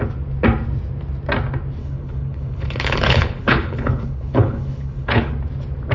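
A deck of tarot cards being shuffled by hand: a sharp snap of the cards about once a second, with two longer rustling runs of shuffling about two and a half seconds in and near the end.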